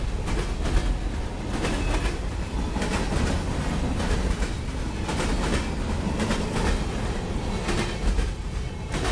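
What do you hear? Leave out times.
CSX diesel freight locomotive sounding its air horn in a series of long blasts over the low rumble of its engine as it approaches.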